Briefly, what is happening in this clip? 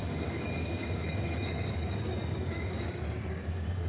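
Diesel-hauled passenger train passing close alongside the platform.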